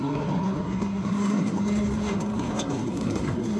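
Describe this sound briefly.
Interior of a VW Polo 1.4 16V rally car: its four-cylinder engine runs hard at high revs under gravel road noise.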